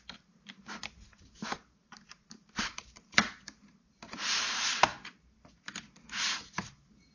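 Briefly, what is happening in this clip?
Plastic clicks and knocks as a small flathead screwdriver pries the bottom cover of a Lenovo Legion 5 laptop loose around its edges, with several longer rubbing sounds of hands and tool on the plastic case.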